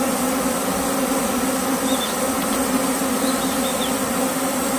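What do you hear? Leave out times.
A honeybee swarm buzzing noisily around its hive box in one steady, dense drone, the sound of a natural swarm gathering around its queen.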